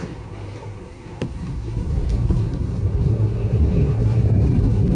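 A tram running along its track, heard from on board: a low rumble with a faint steady hum and a single click a little over a second in, growing louder from about two seconds in as the tram gathers speed.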